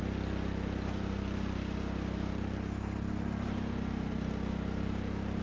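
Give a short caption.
A Cub Cadet lawn tractor's engine running steadily at an even pitch while the tractor is driven.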